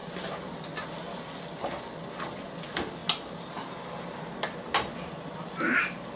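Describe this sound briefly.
A spoon stirring chili of ground meat and tomato sauce in a pot, scraping and knocking against the pot's side in several sharp clicks, over a steady sizzle of the chili cooking.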